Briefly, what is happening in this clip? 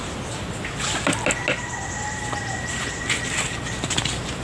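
Metal spoon scooping the soft meat out of halved young coconuts and knocking against the shell: a few scattered sharp clicks.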